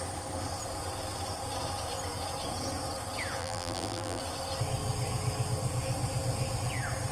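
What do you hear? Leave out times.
Insects droning steadily.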